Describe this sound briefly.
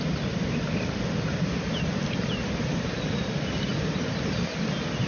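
Outdoor ambience: a steady low rumble, with several faint, short bird chirps.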